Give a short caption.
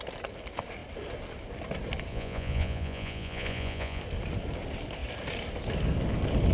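Downhill mountain bike rolling down a dirt trail, heard from a helmet-mounted camera: tyres on dirt and gravel, the bike rattling, and wind rushing over the microphone.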